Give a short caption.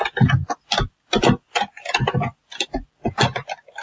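Typing on a computer keyboard.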